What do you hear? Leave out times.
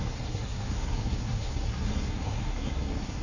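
Cessna 172's piston engine and propeller, heard from inside the cabin while the plane taxis on the ground after landing, running at low taxi power.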